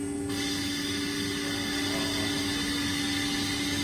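Automatic-loading CNC router machinery running: a steady hum with a high hiss that swells about half a second in.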